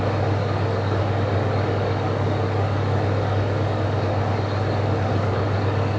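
Steady low electrical hum with an even hiss, from kitchen appliances running while pots cook on the stove.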